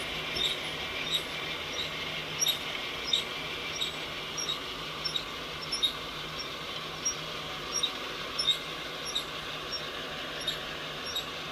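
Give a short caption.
Master Appliance heat gun blowing a steady rush of hot air up into a stainless flour-sifter roasting drum, with a low motor hum.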